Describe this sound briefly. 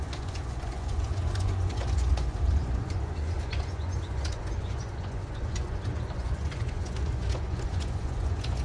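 Gusty wind rumbling on the microphone during a thunderstorm.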